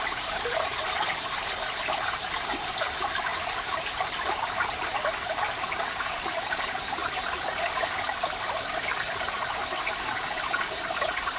Zhonggua River, 成功里 Puli Township - Sound of water
Brook, small stream, Sound of water
Zoom H2n MS+XY+Spatial audio
Nantou County, Taiwan